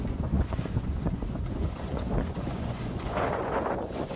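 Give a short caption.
Wind buffeting a phone microphone while skiing downhill, with swells of hissing from skis scraping over packed snow.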